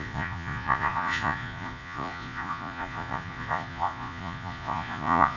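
Stockpot of meat and chickpeas at a rolling boil, bubbling and popping irregularly under a thick layer of foam as the scum is skimmed off with a wooden spoon. One sharp click sounds about one and a half seconds in.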